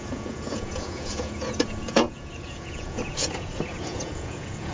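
One sharp click about two seconds in as the lantern's top cap is set back down onto the lamppost housing, over a steady high chirring of insects.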